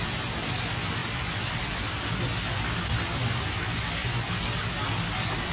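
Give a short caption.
Steady rain falling, an even hiss with many small, irregular drop ticks.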